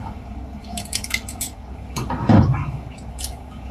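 Metal oven rack clinking as it slides back into a gas oven, a run of light metal clicks, then the oven door shutting with a thud about two and a half seconds in and a fainter knock after it.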